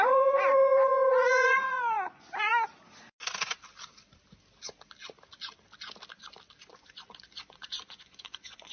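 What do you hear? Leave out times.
Husky puppy howling: about six short cries that rise and fall in pitch. A quieter stretch of a puppy chewing an apple follows, with scattered crunching clicks.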